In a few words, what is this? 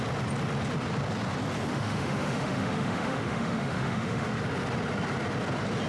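train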